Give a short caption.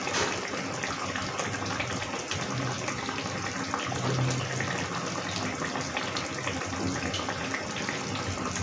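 Chicken curry gravy simmering in a kadai: faint, steady bubbling with small pops.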